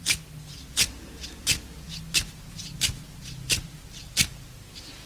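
Hand sounds: a steady rhythm of short, sharp swishes from hands brushing together, about eight in a row roughly 0.7 seconds apart, with softer ones in between.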